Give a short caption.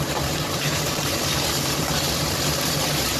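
Raw chicken pieces sizzling steadily in hot oil in a nonstick wok, stirred with a plastic spatula that gives a few light taps and scrapes against the pan.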